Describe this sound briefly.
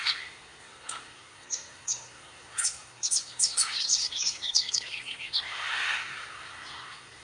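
Wild birds calling in bursts: many rapid, high chirps and a few harsher squawks, coming and going throughout.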